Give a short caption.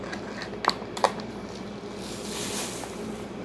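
A few light crinkles and ticks from a small drink-powder packet being handled.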